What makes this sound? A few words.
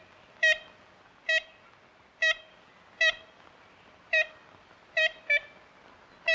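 woodpecker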